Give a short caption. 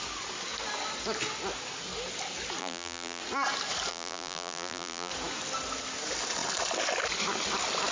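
Geese bathing in a pond, bar-headed and snow geese: bouts of splashing water and wings beating against the surface.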